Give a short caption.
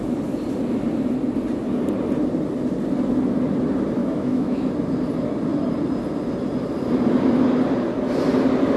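Taipei Metro C371 train pulling into a station and braking to a stop.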